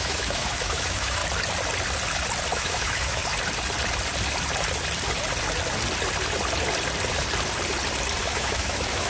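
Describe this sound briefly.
Small forest creek splashing and trickling over a low rock step, a steady rush of water.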